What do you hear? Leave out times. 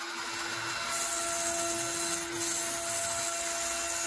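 CNC router spindle running at 18,000 rpm while a 1/8-inch single-flute upcut spiral bit cuts 3/8-inch cast acrylic: a steady hum over a hissing cutting noise.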